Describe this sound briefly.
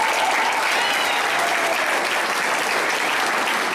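Audience of seated students clapping: steady, sustained applause.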